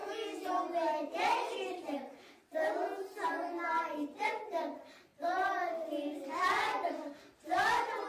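A group of young children singing together in unison, in phrases of a few seconds with short breaks for breath between them.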